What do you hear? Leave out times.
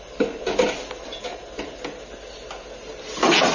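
Corn cobs set into an air fryer's plastic basket with light knocks.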